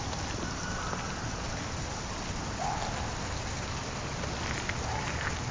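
Steady rain falling on a gravel path and wet leaves: an even hiss with no break.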